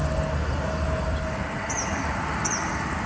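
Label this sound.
jet airliner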